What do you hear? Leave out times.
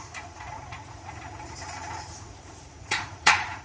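A few sharp metallic clicks and knocks as diesel cylinder-head parts and a valve are handled.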